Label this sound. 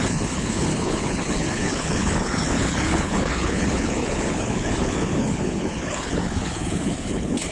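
road noise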